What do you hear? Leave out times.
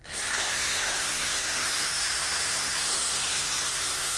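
Two-component spray foam gun (Dow Froth-Pak kit) spraying foam insulation.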